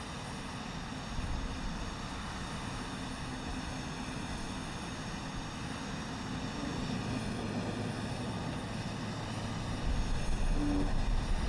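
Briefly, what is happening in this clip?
Airfield machinery noise: a steady whine of several high tones over a low rumble, changing at the scene cuts.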